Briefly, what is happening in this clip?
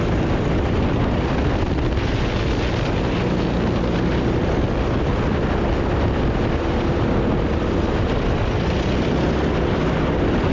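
Racing kart engine running hard on track, heard from the onboard camera.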